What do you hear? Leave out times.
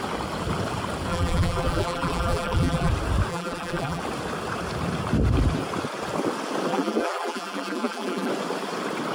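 Shallow water running and rippling steadily along the granite channel of the Diana Memorial Fountain, with a few low gusts of wind on the microphone.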